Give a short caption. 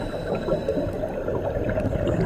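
Underwater sound through a dive camera's housing.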